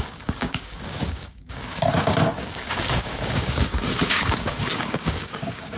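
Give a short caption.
Plastic bubble wrap crinkling and rustling as it is cut open with scissors and pulled apart by hand, in irregular spells with a few short pauses.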